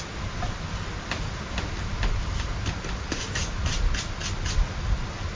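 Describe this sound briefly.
Gloved hands rubbing curing salt into a slab of pork with rind on a wooden cutting board.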